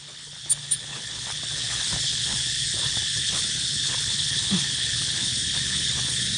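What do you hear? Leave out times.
Steady high-pitched drone of buzzing insects in a chorus.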